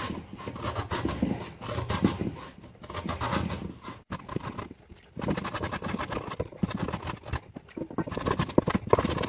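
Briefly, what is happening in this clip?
Raw potato pushed in repeated strokes across a wooden julienne grater for Korean-style carrot, each stroke a short scrape as the shreds fall into a steel bowl.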